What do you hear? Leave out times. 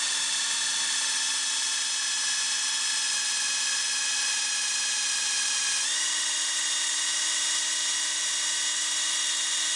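Cordless drill with a 5/16-inch bit drilling through a cast aluminium footpeg bracket.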